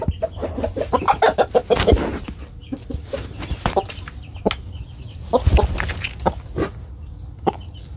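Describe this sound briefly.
Chickens clucking in short repeated notes.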